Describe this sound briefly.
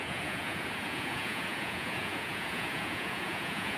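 River in spate, swollen with muddy floodwater, rushing past the piers of a railway bridge. It makes a steady, loud rush of water.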